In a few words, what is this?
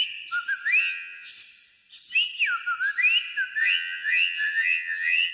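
bulbul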